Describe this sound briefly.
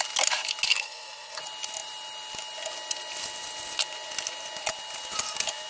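Scattered light taps, clicks and rustles of paper and craft tools being handled on a desk: an acrylic stamp block pressed onto an envelope, and the paper envelope being folded.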